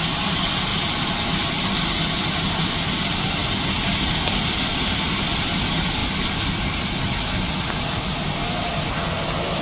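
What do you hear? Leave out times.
Steam locomotive standing and venting steam, a steady hiss over a low rumble.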